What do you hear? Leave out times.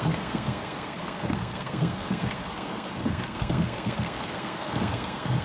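Heavy tropical downpour pounding on a car's roof and windshield, heard from inside the car: a steady hiss of rain with a dense, irregular patter of low thuds from big drops striking the car.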